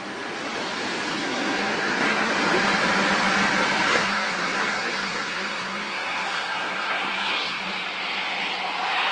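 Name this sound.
vehicle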